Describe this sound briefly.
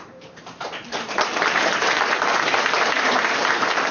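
Audience applauding.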